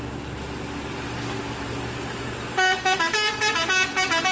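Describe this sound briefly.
A loaded Hino truck's diesel engine runs steadily under load, climbing a steep wet hairpin.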